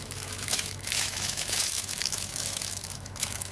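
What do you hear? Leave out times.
Plastic packaging crinkling and rustling in the hands as a toy-lollipop wrapper is opened and a sticker sheet in a clear plastic sleeve is handled, with scattered sharp clicks and crackles over a steady low hum.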